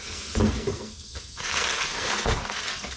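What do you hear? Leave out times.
Cardboard boxes being handled on a wooden table.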